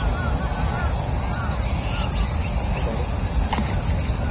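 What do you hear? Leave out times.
Steady high-pitched chorus of insects such as crickets, with a low rumble of wind underneath.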